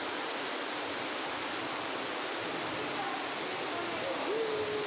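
Steady rushing of an artificial waterfall pouring into a park pond, with a faint short tone that rises and then holds near the end.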